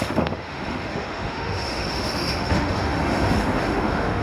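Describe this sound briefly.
Diesel-hauled passenger train passing slowly at close range.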